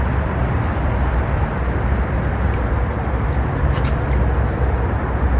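Water from a small solar bird-bath fountain's jet splashing steadily back into the basin.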